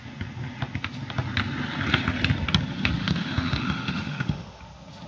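Model Warship diesel locomotive running past on model railway track: the motor and wheels rumble, with rapid clicks as the wheels cross rail joints and pointwork. It swells in the middle and fades away about four and a half seconds in.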